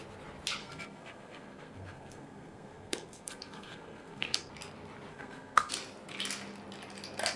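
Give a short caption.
Plastic wobble treat-dispenser balls being nosed and tipped by dogs: faint, scattered clicks and knocks.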